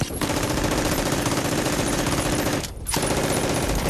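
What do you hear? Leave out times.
Battle sound from a war film: dense machine-gun fire in long, very rapid bursts.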